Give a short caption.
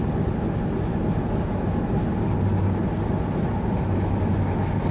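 The motor tug Kent's single-screw diesel engine running steadily under way, a low, even hum.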